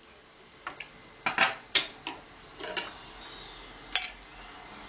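A metal ladle and lid clinking against an aluminium pressure cooker as it is opened and the cooked pongal inside is stirred: about five short separate clinks.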